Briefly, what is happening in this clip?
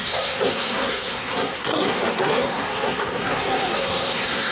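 Soft broom sweeping a hard floor in repeated brushing swishes, with a few sharp knocks along the way.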